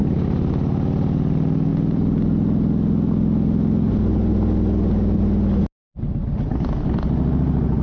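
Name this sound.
motorcycle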